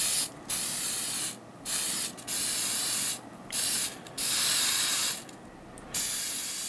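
Aerosol can of acrylic clear coat spraying in a series of short hissing bursts, about seven of them, each around half a second to a second long.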